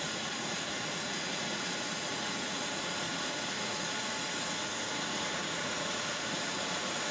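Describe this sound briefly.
Steam locomotives hissing steam while being raised in steam.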